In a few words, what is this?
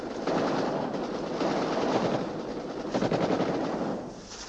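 gunfire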